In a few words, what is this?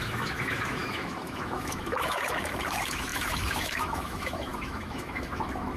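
liquid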